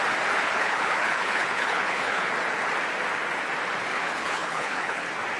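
A large audience applauding: steady, dense clapping that slowly dies down near the end.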